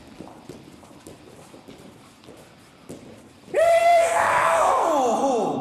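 A horse whinny, about two-thirds of the way in: a high, trembling call that falls steadily in pitch over about two seconds. Before it there are faint, scattered light knocks.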